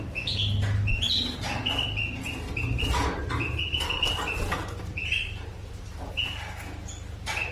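Canaries chirping in a wire cage: strings of short high notes, some stepping up in pitch, with scattered clicks.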